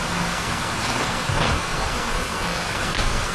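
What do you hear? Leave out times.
Hand tools knocking and clicking against a Hobart mixer's shaft assembly clamped in a vise: four short sharp knocks.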